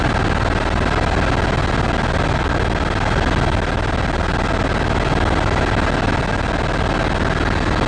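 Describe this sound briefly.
Steady engine and rotor noise of a helicopter in flight, heard inside the cabin: a constant loud rumble with faint steady whining tones above it.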